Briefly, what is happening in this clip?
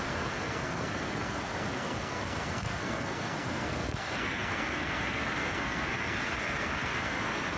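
Waterfall cascades in flood, muddy water pouring over rock ledges and churning in the pool below, a steady rush of falling water.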